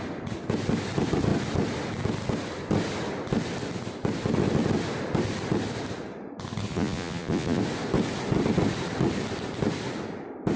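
Backyard fireworks finale: a rapid, continuous barrage of aerial firework bursts, many overlapping bangs with heavier booms every second or so, dying away at the end.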